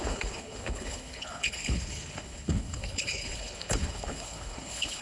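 Badminton rally: sharp racket-on-shuttlecock strikes about a second apart, with shoes squeaking and thudding on the wooden court floor, echoing in a large hall.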